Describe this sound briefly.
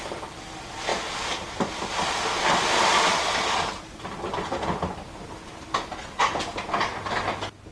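Clear plastic bag of crushed malt crinkling and rustling as the grain is tipped out into the mash tun and the bag is shaken empty.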